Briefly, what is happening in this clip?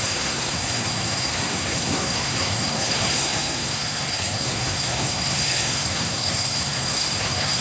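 Erickson S-64 Air-Crane heavy-lift helicopter running steadily: a high, continuous turbine whine from its twin turboshaft engines over an even rumble of engines and rotor.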